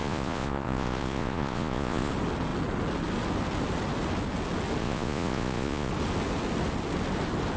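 Steady wind rushing over the microphone of a camera riding on a moving motorbike.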